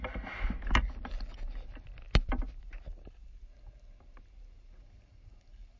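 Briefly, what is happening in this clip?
Water splashing and sloshing around the camera as a snorkelling spearfisher moves through shallow water and goes under.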